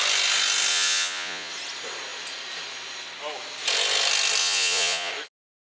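A handheld power tool driving bolts: a loud burst for about a second, a softer stretch, then another loud burst about three and a half seconds in that cuts off suddenly.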